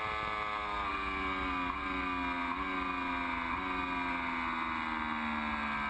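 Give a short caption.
Ducati Panigale V4's V4 engine pulling hard up through the gears, its pitch rising and breaking at three quick upshifts, holding high on a straight.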